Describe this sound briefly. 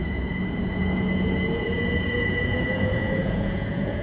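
Great Western Railway diesel multiple units running through the station.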